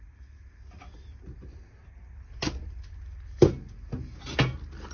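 A few sharp knocks and clunks as dusty old objects are picked up and set down on a wooden shelf, the loudest a little past halfway.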